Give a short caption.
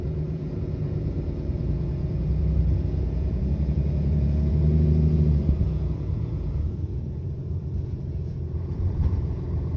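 Mercedes-Benz Citaro O530 city bus engine running.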